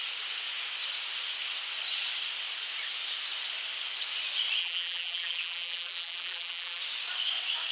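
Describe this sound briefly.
Steady high-pitched hiss of a cicada chorus.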